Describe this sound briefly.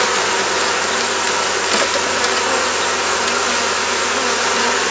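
Honeybees buzzing steadily around an open hive.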